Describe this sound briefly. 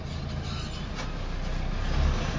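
Nissan NP300 Navara's turbo-diesel engine revving as the ute drives off, with a high turbo whistle climbing in pitch as it builds boost.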